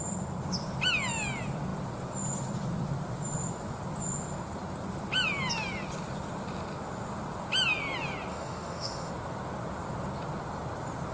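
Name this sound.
buzzard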